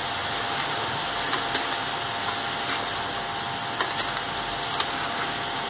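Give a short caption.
Steady room hum with a faint whine, with sparse faint crackles and clicks of floral tape being wound around a wire stem.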